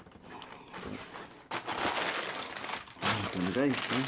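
Rustling and crinkling of a shoe box and its paper wrapping being opened and handled, with a sharp crackle a little under two seconds in.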